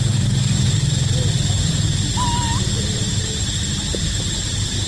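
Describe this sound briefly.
Steady high-pitched insect drone over a low rumble.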